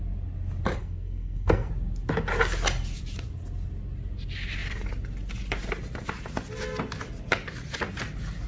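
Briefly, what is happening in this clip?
Cardboard packaging and paper being handled: scattered rustles, scrapes and knocks as the box is opened and its contents pulled out.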